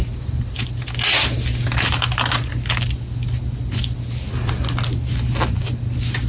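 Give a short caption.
Paper being rubbed down by hand onto an inked aluminium-foil kitchen lithography plate to transfer the print, a faint steady dry rubbing in two long stretches.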